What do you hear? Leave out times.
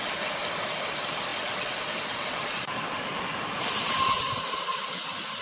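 Large horizontal band sawmill running and sawing through a big log, a steady hissing machine noise.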